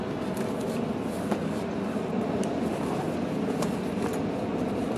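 Steady running drone of a high-pressure electric air pump, with a few light clicks and rustles of the boat's PVC fabric being handled.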